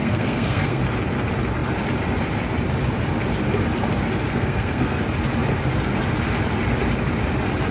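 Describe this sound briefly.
Chicken and vegetables sizzling steadily in a hot frying pan as they are stir-fried.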